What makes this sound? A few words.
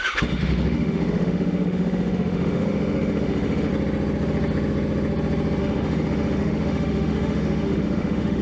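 motorcycle engine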